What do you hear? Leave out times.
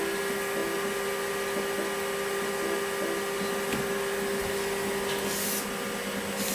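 Apple Lisa 2/5 and its ProFile hard disk humming with a steady whine while the Lisa shuts itself down.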